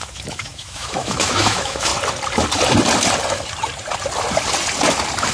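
Shallow muddy water sloshing and trickling as hands grope through it and legs wade, broken by a few irregular sharper splashes.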